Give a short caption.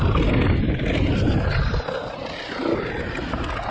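An e-mountain bike riding down a rough trail: continuous rumble and rattle of the tyres and bike over the ground, with wind buffeting the microphone.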